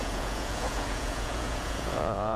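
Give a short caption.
Motorcycle riding slowly through traffic: a steady low rumble of wind and engine.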